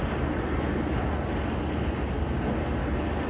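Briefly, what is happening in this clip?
Small fishing boat's 8 hp outboard motor running steadily.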